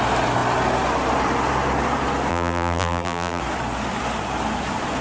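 MAN concrete mixer truck's diesel engine running as the truck drives off on a wet road, with a steady hiss over a low engine drone. The low drone drops away about three seconds in.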